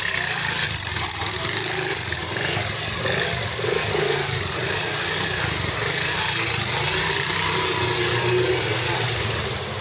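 Honda Magna 50 with a Daytona bore-up cylinder, its small single-cylinder four-stroke engine running at low speed as the bike makes tight turns. It has a deep, thumping, torquey note, rising and falling a little with the throttle.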